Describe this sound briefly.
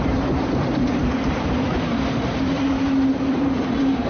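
Loaded autorack freight cars rolling past close by: a heavy rumble and clatter of wheels on rail with a steady droning tone and a few clanks.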